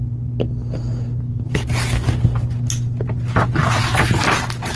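A picture-book page being turned by hand: paper rustling and crackling in short bursts, with the loudest crackle near the end.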